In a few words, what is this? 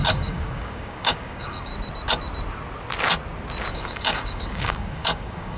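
clock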